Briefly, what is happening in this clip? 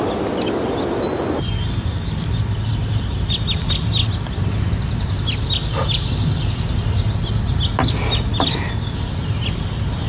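Small birds chirping over a steady low hum, with a few sharp clicks.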